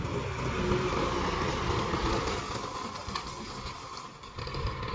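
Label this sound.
tractor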